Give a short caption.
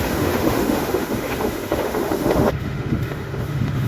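A train rumbling and rattling along the tracks.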